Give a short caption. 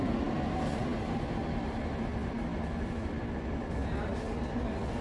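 Cologne Stadtbahn line 16 light-rail car running underground, heard from inside the car: a steady rumble of wheels on track.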